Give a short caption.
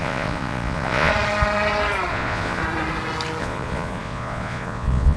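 Electric motor and propeller of a Drak RC plane whining in flight just after its bungee launch.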